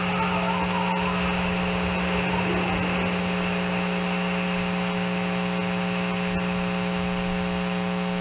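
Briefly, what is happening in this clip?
Steady electrical hum with a buzzy series of evenly spaced overtones.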